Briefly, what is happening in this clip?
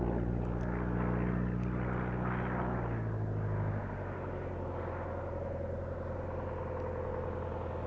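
A CubCrafters Carbon Cub bush plane's piston engine and propeller drone steadily in flight.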